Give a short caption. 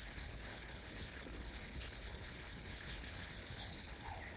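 Steady high-pitched chorus of insects, crickets shrilling without a break.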